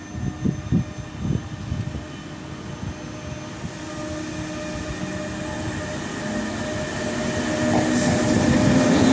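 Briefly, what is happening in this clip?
Koleje Mazowieckie electric locomotive and double-deck passenger coaches passing close by, their rumble on the rails growing steadily louder as the train approaches, with a steady whine.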